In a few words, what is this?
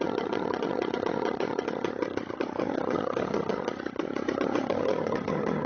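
chainsaw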